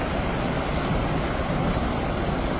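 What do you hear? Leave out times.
A steady noisy wash of heavy rain and rushing floodwater.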